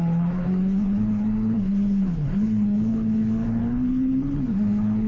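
Citroen C2 Super 1600 rally car's 1.6-litre four-cylinder engine revving hard. The revs climb, dip sharply twice around the middle, climb again, then drop back about four seconds in and hold steady.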